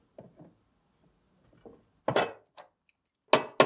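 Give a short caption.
Spline key being tapped into the keyway of a mechanical safe lock's wheel cam and dial spindle with the head of a pair of pliers.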